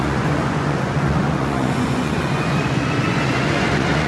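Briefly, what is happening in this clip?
Rubber-tyred Montreal Métro Azur trains in the station give a steady, noisy rumble.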